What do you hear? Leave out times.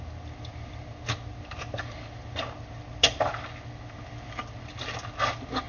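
Hands handling raw pig chitterlings on a plastic table: faint, irregular clicks and small smacks, with a few sharper ones spread through.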